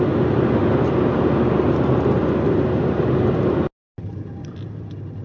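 Road and tyre noise inside a car driving at highway speed, loud and even with a steady hum. About three and a half seconds in it cuts off abruptly and gives way to the much quieter noise of the car rolling slowly.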